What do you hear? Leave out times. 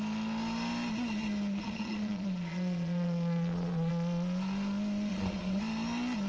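Norma sports-prototype race car engine heard from the cockpit at full racing pace.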